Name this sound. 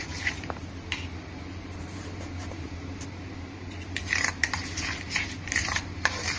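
spoon and bowl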